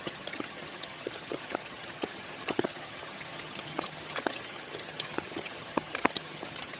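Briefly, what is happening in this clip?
Rain falling through the forest canopy onto leaves and leaf litter.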